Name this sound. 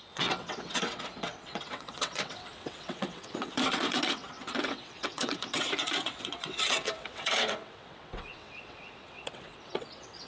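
lunch box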